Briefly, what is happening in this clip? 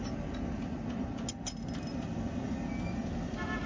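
A steady low rumble, with a handful of sharp taps and knocks as metal sand-casting flasks and patterns are handled.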